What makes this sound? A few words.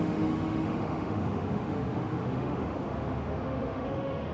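vehicle engine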